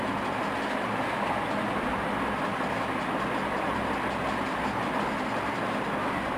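Steady background noise: a continuous hiss and rumble with a faint low hum, with no distinct events.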